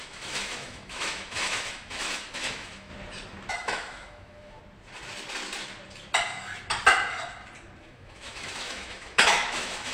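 A utensil scraping red and white icing out of a bowl into a piping bag in repeated strokes, with a few sharp clinks against the bowl in the second half.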